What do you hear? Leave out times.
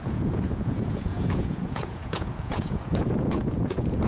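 Footsteps on hard ground at a walking pace, with wind buffeting the microphone as a heavy, rough rumble.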